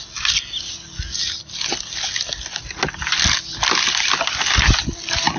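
The old glued-on covering being torn and peeled off a speaker cabinet by hand: irregular ripping and scraping noises, with a dull knock about four and a half seconds in.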